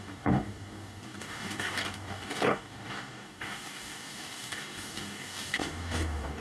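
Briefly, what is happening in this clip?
Kitchen handling sounds: three sharp knocks of things being set down on a stone benchtop, each louder than the last, between soft rustling of paper towel being wiped and torn off the roll.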